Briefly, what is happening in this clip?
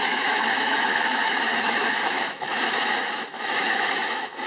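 InSinkErator garbage disposer, rebuilt as a margarita blender, running and churning a batch of margarita mix.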